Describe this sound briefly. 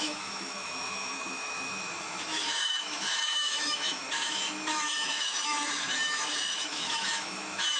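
Dremel rotary tool running at high speed, its bit grinding out and enlarging a hole in an aluminum part: a steady high whine over a grinding rasp that swells and eases several times as the bit is pressed in and let off.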